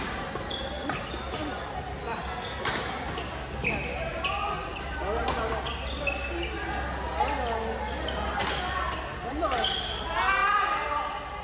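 Badminton rackets striking a shuttlecock in an irregular series of sharp clicks, with short squeaks of court shoes on the wooden floor, echoing in a large sports hall. Voices of players and spectators carry through, rising to a call about nine and a half seconds in.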